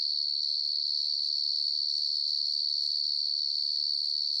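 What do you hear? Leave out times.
A burrowing field cricket singing at the mouth of its burrow.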